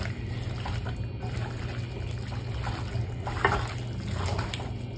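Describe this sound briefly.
A hand kneading raw mutton with sliced onions and spice paste in a metal pot, making irregular soft wet squishing sounds as the meat is marinated. A steady low hum runs underneath.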